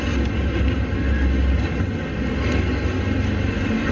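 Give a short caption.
Pro late model race car's V8 engine running at racing speed, its pitch rising and falling over and over as it accelerates and lifts.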